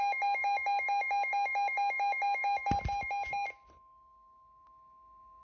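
A weather radio receiver's alarm beeping rapidly, about six beeps a second, over the steady 1050 Hz NOAA Weather Radio warning tone that marks a warning broadcast. There is a thump about three seconds in. The beeping then stops and the warning tone carries on alone, much quieter.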